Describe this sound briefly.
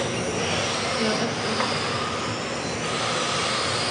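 Several electric radio-controlled touring cars racing, their motors whining up and down in pitch, overlapping, as they accelerate and brake around the track, with the echo of a sports hall.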